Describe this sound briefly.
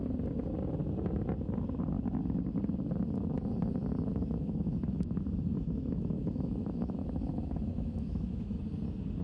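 Space Shuttle Columbia's solid rocket boosters and main engines firing during ascent: a loud, steady, deep rocket noise with a dense crackle.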